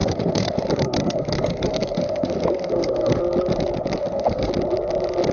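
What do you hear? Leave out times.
Bicycle rolling fast over the wooden plank deck of a trestle: a loud, steady rumble and rattle of tyres and frame over the boards.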